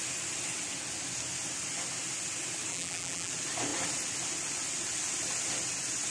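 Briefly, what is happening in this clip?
Beetroot and long-bean stir-fry sizzling steadily in a frying pan, with a couple of single knocks.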